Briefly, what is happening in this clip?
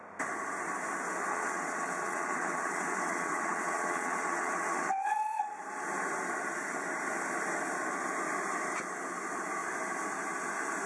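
GWR 4200 class 2-8-0 tank engine letting off a steady, loud hiss of steam.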